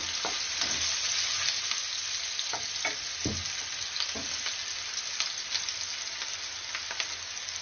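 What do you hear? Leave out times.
Sliced onion and green chilli sizzling in hot oil in a nonstick frying pan, a steady hiss.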